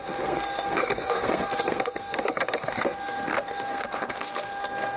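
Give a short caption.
Pry bar scraping and breaking away plaster and plasterboard, with crumbling and tearing.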